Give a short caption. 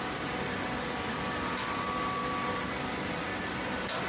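Horizontal hydraulic baler running with a steady mechanical hum.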